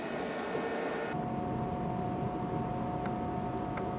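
Steady hum and hiss of a Fraxel laser unit's fan running. About a second in, the sound changes to a steadier hum with a thin, high, steady whine.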